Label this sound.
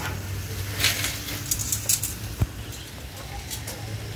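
bacon sizzling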